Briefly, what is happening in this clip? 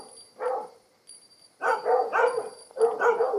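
A dog barking repeatedly: three spaced barks.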